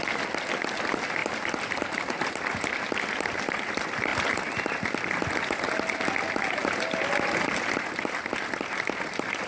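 Large audience applauding steadily, heard from among the seats.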